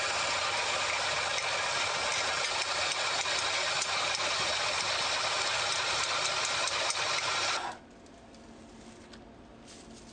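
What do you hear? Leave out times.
Electric potato-grating machine running loud and steady as it grinds peeled potatoes into pulp for potato pancakes, with a rattling mechanical noise.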